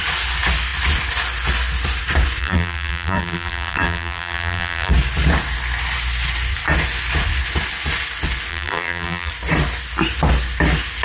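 Wooden spatula stirring and scraping corned beef hash in a stainless steel skillet, with irregular sharp scrapes and knocks against the pan over a steady frying sizzle.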